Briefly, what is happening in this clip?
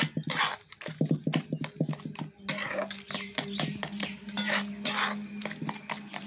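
A slotted metal spatula scrapes and taps against a metal kadai (wok) in quick repeated strokes, mashing and mixing a thick, wet mixture of grated paneer, milk powder and milk.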